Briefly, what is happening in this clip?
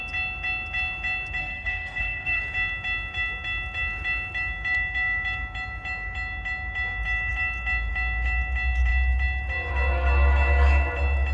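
A BNSF GP60 diesel locomotive blows its Leslie RS3L three-chime air horn for a grade crossing as it approaches. The pattern is long, long, short, long: the standard crossing signal. Before that, a crossing bell dings steadily while the engine's low rumble grows.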